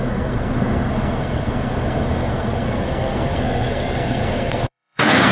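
Low steady rumble with a faint hum, then a click, a brief dropout, and a small mountain stream splashing down over rocks, much louder, in the last moment.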